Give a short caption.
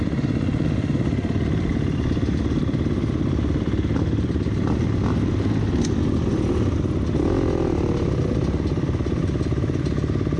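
Motocross bike engine running steadily at low revs as the bike rolls slowly, heard close up from the rider's own machine.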